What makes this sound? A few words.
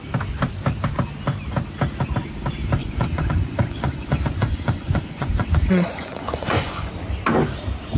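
fish handling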